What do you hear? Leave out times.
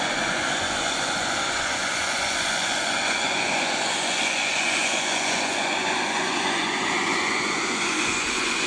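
Twin 3D-printed ducted fans of an RC airboat, each spun by a 2200 kV brushless motor, running at speed with a steady jet-like rush.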